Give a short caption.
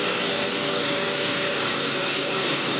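Chevrolet 3.5-litre 3500 V6 engine idling steadily with the hood open.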